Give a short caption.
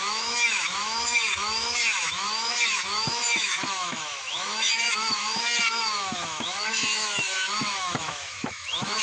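Electric hand planer shaving a wooden plank, its motor whine dipping and recovering over and over as the blades bite on each pass.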